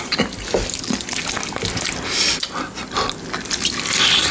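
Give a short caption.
Close-up wet eating sounds: biting into and chewing sauce-coated fried chicken, with lip smacks and many small clicks.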